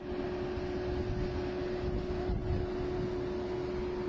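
Tractor engine running steadily: a low rumble with a constant whine over it.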